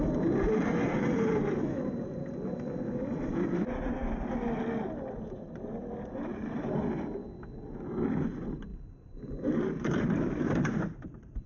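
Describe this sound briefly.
Radio-controlled 1/10-scale crawler's brushed electric motor and geared drivetrain running, with a whine that rises and falls as the throttle changes.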